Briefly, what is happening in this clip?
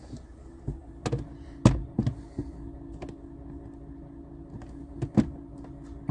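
A lorry's diesel engine idling with a steady low hum, heard through the body of a parked van, with a few close knocks and clicks of handling.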